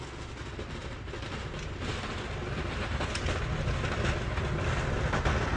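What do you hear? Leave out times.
1999 GMC K3500 pickup truck's engine running while pushing snow with a Fisher plow.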